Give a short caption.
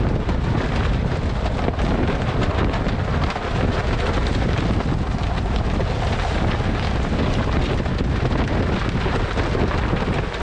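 Strong wind rumbling and buffeting on the microphone, with the rush of sea water along the hull of a sailboat heeled hard and sailing upwind. The wind has risen quickly as a forecast gale arrives.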